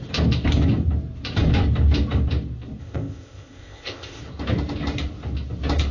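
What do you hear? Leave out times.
Cloth rubbing and squeaking on the glass panels of a shower enclosure, with the sliding panels knocking and rattling in their frame in irregular strokes.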